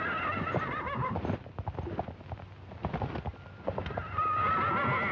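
A stallion rearing and neighing: a long, wavering whinny at the start, then a run of hoof thuds and stamps, then a second long whinny near the end.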